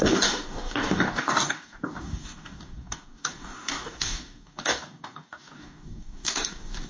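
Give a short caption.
Hand tools clicking and clanking on a car wheel's lug nuts as the wheel is refitted.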